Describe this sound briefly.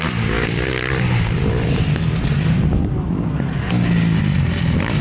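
Motocross bike engine revving up and down over and over as it is ridden round a dirt track, its pitch rising and falling with the throttle.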